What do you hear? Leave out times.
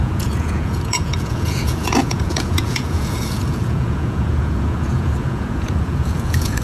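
Metal spoon clinking and scraping against a glass bowl of shaved ice.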